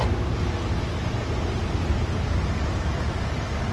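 Fast-flowing floodwater rushing through a street as a steady, loud rush.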